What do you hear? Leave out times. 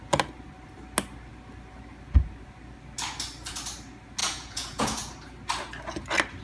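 Plastic buttons on handheld garage-door remotes and a duplicator's keypad being pressed and handled: scattered sharp clicks and short rustles, irregularly spaced.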